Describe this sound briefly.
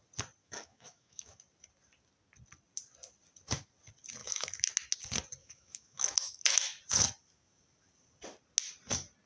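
Slime being handled and squished: irregular crackling pops and clicks.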